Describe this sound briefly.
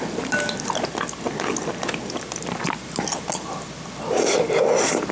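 Close-miked eating sounds of thick curry udon: noodles slurped in several louder bursts, with chewing and small clicks in between.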